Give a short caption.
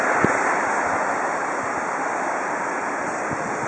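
Wind blowing across the microphone.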